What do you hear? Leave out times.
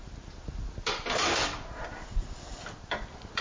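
Metal handling sounds from a replacement car hood latch being worked into position.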